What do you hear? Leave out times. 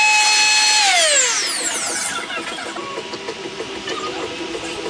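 Electric wood router switched on and running at full speed with a steady high whine.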